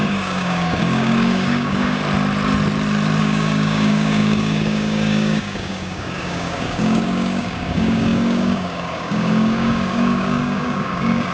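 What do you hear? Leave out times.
An engine running and revving, its pitch rising and falling several times.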